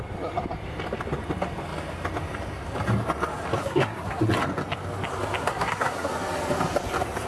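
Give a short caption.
Skateboard wheels rolling over rough concrete, with sharp clacks from the board's tail and landings now and then.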